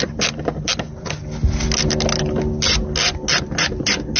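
Screwdriver turning a T20 Torx screw out from under a car door trim panel: a string of sharp, irregular clicks and rasps as the driver is worked, coming faster in the second half.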